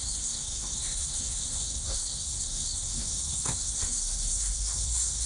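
A steady, high-pitched chorus of insects buzzing and trilling in the background.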